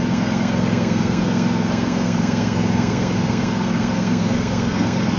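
A steady low droning hum, like a motor or engine running, holding an even level throughout with no distinct clicks or cuts.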